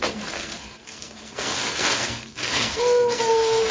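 Clear plastic packaging bag crinkling as it is pulled open and off a backpack, coming in several loud rushes in the second half. About two and a half seconds in, a steady high tone sounds for about a second.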